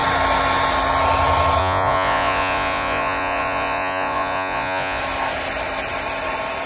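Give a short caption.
Handheld electric blower running steadily and blowing air over a cockatoo's feathers, with a steady whine over a rush of air.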